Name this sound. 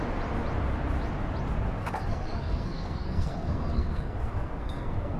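chirping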